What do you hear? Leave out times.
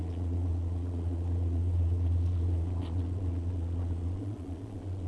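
Honeybee colony on open comb humming steadily, with a steady low rumble underneath and a couple of faint clicks.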